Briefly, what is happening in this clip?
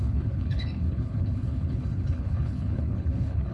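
Laundry machine drum turning with a load of clothes: a steady low rumble.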